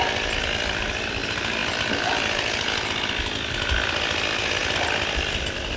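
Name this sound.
chainsaw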